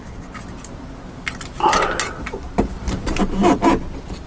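Aluminum foil tape crinkling and crackling as it is handled and pressed into place by hand. The crackles come in irregular bursts, starting about two seconds in.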